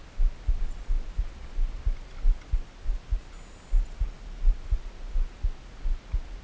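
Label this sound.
handling noise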